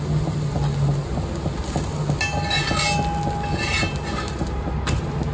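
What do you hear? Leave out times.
A metal spatula scraping on a hot iron dosa tawa in three short bursts of strokes, with a high squeaking ring, over a steady low hum.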